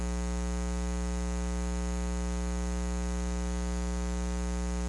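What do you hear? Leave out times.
Steady electrical mains hum: a low buzz with many evenly spaced overtones over a faint hiss, unchanging throughout.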